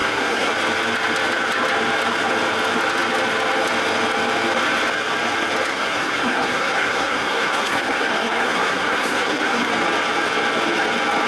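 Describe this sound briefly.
Large commercial spiral dough mixer running steadily, its hook churning a big batch of bread dough in the stainless-steel bowl.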